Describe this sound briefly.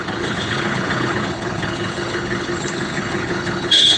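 Steady hum of idling car engines in slow traffic, heard from inside a car.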